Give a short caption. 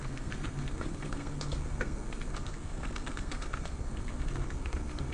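Computer keyboard being typed on: a quick, irregular run of key clicks, over a steady low hum.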